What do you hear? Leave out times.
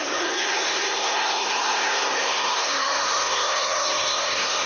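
Compressed air from a blow gun hissing against a stainless steel tri-spinner fidget spinner, spinning it up: the spinner's whine climbs steadily in pitch.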